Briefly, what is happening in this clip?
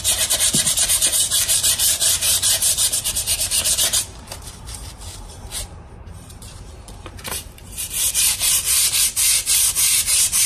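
Sandpaper rubbed by hand along the rim of an unglazed terra cotta clay pot to smooth and even the edge.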